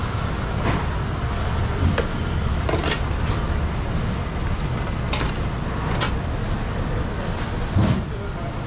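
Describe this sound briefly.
Spoon and knife clicking and knocking now and then as a melon is seeded and cut.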